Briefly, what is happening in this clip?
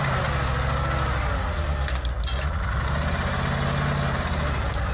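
Heavily loaded logging truck's engine labouring through mud.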